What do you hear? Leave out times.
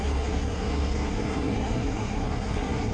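Steady low mechanical hum with a droning tone that wavers slightly in strength.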